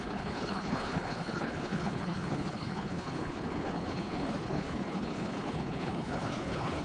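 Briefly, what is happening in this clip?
Two geared Shay steam locomotives working hard up a grade at close range, their rapid exhaust chuffs merging into a dense, steady beat.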